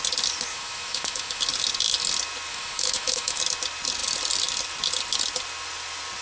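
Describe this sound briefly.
Typing on a computer keyboard: bursts of rapid key clicks with short pauses between them.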